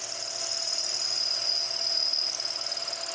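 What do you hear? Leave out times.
Bridgeport milling machine cutting a full-depth, full-width slot in aluminum with a 0.625-inch end mill at about 700 RPM, the heaviest first pass. It makes a steady cutting noise with a held tone and a high whine.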